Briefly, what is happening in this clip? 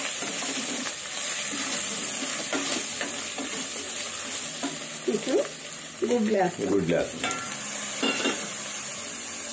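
Masala sizzling and frying in an aluminium pressure cooker as a wooden spatula stirs and scrapes it, with a few sharp knocks of the spatula against the pot.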